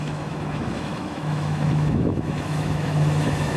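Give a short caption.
Honda BF80 four-stroke outboard motor running steadily at planing speed, with wind noise on the microphone.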